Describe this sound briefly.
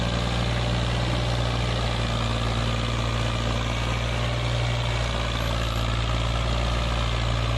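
Tractor diesel engine running steadily under a heavy load as it hauls a brick-laden trailer, so heavy that the tractor's front wheels lift off the ground. Its low, even drone holds at the same pitch and loudness throughout.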